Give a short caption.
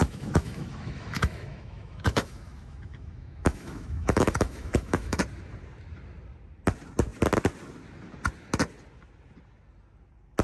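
Aerial fireworks bursting in the sky: dozens of sharp bangs, many in quick clusters of several reports.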